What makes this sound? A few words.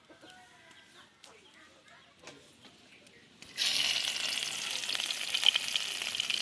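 frying onion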